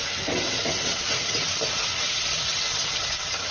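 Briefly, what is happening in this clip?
Onions, ginger-garlic paste and tomato sizzling in oil in a clay pot as they are stirred with a wooden spatula, with a few soft strokes of the spatula against the pot.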